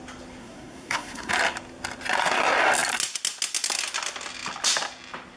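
Hard gobstopper candies rattling and clicking against each other as they are handled in a plastic zip-top bag. The clicks start about half a second in, crowd together in a flurry midway, and end with a single sharp click about four and a half seconds in.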